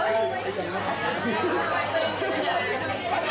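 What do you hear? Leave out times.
Speech and chatter: a woman talking into a handheld microphone, with other people talking in the room.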